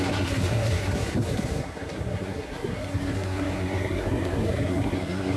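A steady, low mechanical hum, with a faint knock now and then.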